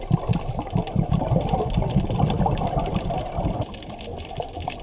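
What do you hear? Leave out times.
Underwater sound through a camera housing: steady water noise with a constant fast crackle of tiny clicks. A low rumble swells and fades several times.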